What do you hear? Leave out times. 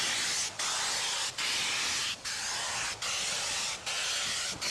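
Canadian Pacific 2816, a 4-6-4 Hudson steam locomotive, blasting steam from its open cylinder cocks as it works a train past: a loud continuous hiss pulsing in time with the piston strokes. The pulses come quicker as it goes on.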